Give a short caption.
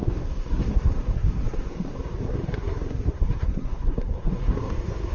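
Motorcycle engine running while riding over sand and dirt.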